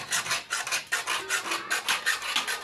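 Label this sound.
wood rasp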